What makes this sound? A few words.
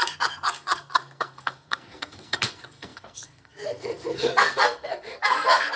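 laughter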